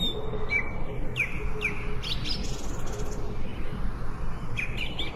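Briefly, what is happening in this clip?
A chorus of wild birds chirping and calling.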